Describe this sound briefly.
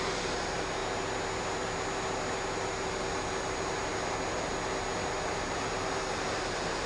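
Mazak Quick Turn Nexus 300-II CNC lathe spindle spinning its 12-inch chuck at 2,000 RPM with no cutting: a steady rushing whir with a steady hum underneath.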